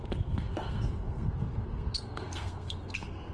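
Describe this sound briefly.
Tennis balls struck by rackets and bouncing on a hard court during rallies.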